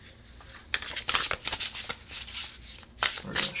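A deck of oracle cards being shuffled by hand: a run of quick papery rasps that starts about a second in.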